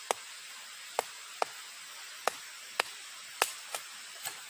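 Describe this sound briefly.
About a dozen sharp, irregularly spaced knocks or cracks, some much louder than others, over a steady hiss.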